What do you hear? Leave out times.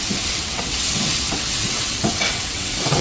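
Shrimp frying in a hot frying pan, sizzling steadily, while a spatula stirs them with scattered scrapes and taps against the pan.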